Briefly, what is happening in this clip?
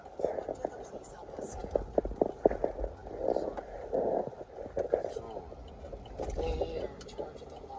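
Road and engine noise inside a moving car's cabin.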